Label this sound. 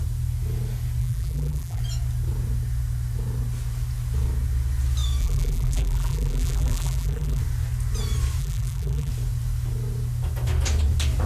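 cat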